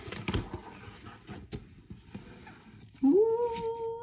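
Cardboard box being opened by hand: a couple of sharp clicks and light rustling of flaps and packing, then near the end a rising, then held whine.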